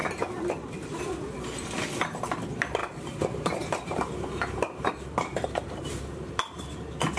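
Broken bricks and rubble clinking and knocking against each other as the debris is shifted, many sharp irregular knocks.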